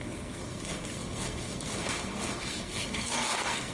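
Large serrated knife sawing slowly through a roasted chuck roast, faint and irregular. A brief, louder noisy rustle comes near the end.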